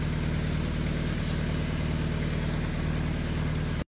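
A boat engine idling steadily with an even low hum. The sound cuts out abruptly just before the end.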